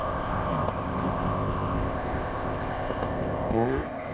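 Dirt bike engine holding steady revs that sag slowly while the bike is held up on a wheelie. Near the end it revs up sharply, then blips up and down.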